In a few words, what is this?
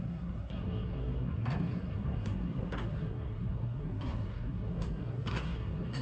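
spatula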